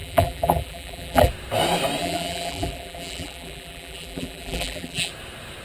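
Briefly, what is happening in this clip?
Power drill-driver backing out wood screws in short runs, with clicks and knocks from the driver and screws being handled.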